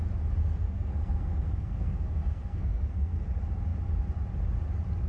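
Car ferry under way: a loud, steady low rumble with a faint steady hum above it.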